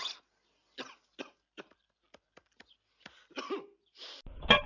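A man coughing and clearing his throat in short, dry bursts with small clicks in between. Near the end a louder low hum cuts in.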